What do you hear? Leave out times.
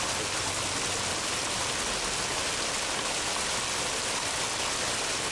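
Waterfall rushing, a steady even hiss of falling water.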